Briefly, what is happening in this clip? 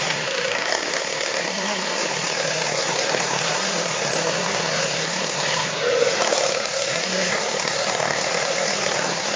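Doosan crawler excavator's diesel engine running steadily.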